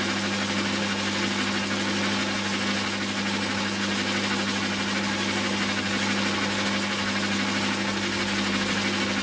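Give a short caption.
Small watchmaker's lathe running steadily on its electric motor, with its screw-cutting change gears turning: a steady low hum under a whir of the belt and gear train.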